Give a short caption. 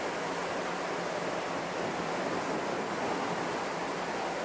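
Water rushing steadily along the hull of a moving ferry, mixed with wind on the open deck and a faint low hum underneath.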